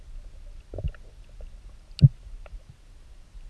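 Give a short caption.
Underwater sound picked up by an action camera held below the surface.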